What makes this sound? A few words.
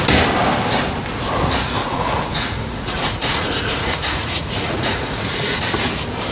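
paintbrush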